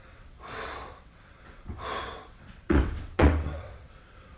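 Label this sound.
breathing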